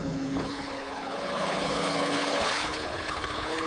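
Riderless snowmobile engine running hard at high revs on a stuck throttle, a steady droning note whose pitch rises a little about three seconds in.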